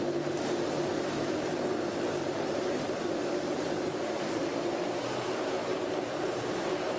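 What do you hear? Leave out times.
Motorcycles riding round inside a steel mesh globe of death, their engines running loud and steady.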